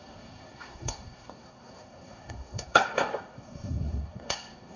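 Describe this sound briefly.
Kitchenware being handled during plating: a few scattered clinks and knocks of a pan and plates.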